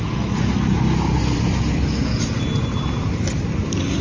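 Steady low rumble of road traffic, with a few faint clicks near the end.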